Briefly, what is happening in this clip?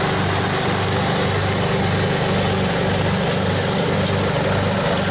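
Craftsman riding lawn mower's engine running steadily with its cutting deck chopping up dry fallen leaves, a constant drone with an even low throb.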